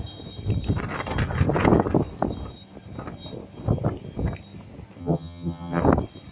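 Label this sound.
wind noise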